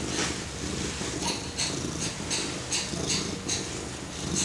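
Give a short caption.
Long-haired ginger cat purring steadily while being petted.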